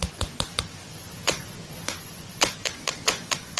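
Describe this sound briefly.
Close-up ASMR tapping on a small black card.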